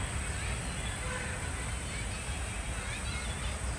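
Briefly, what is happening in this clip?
Outdoor ambience: a steady low rumble with a few faint bird chirps.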